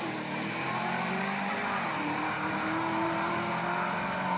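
Supercharged Cadillac CTS-V and its opponent running a drag race at full throttle, heard from beside the strip. Engine pitch climbs, drops sharply at a gear change right at the start and again about two seconds in, then climbs steadily.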